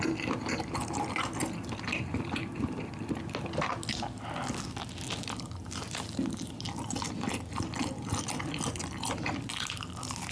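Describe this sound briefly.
Close-miked chewing of rolled-up combination pizza: irregular wet mouth clicks and soft crunches of crust, going on without a break.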